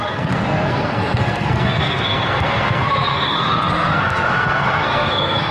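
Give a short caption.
Din of a busy indoor volleyball hall: many voices of players and spectators, with volleyballs being hit and bouncing on the courts as sharp slaps scattered throughout.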